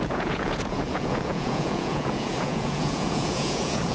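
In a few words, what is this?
train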